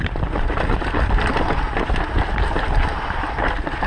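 Mountain bike rattling and clattering as its tyres run fast over a rough dirt trail, with frequent sharp knocks from bumps.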